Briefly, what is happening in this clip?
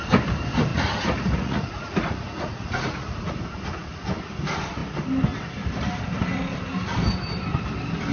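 Hunslet Austerity 0-6-0 saddle-tank steam locomotive pulling away.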